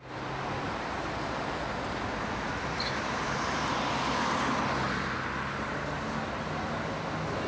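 Street traffic ambience: a steady wash of road noise with a low engine hum, starting a moment in after a brief silence.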